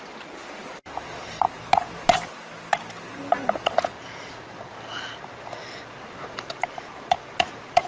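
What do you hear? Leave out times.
Cooked crab leg shells cracking and snapping as they are broken open by hand.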